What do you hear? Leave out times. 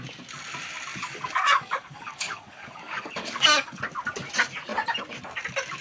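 A large flock of white broiler chickens clucking and calling in a steady, overlapping chatter.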